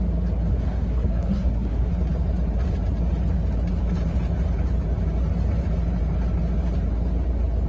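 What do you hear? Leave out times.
Light aircraft's piston engine and propeller running steadily at taxi, heard from inside the cabin, with a strong low drone.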